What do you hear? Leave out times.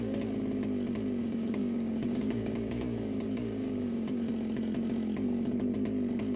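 1961 Fox Kart's McCulloch MC-91 two-stroke single-cylinder engine running on its first start in about 40 years, its pitch repeatedly dropping and rising as the throttle is worked.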